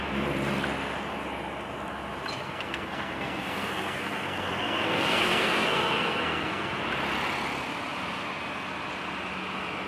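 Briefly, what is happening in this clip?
City street traffic noise: motor vehicles running and passing.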